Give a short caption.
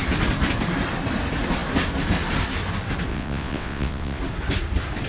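Freight train of loaded flat wagons rolling past at close range: a steady low rumble with many irregular clicks and clacks as the bogie wheelsets run over the track.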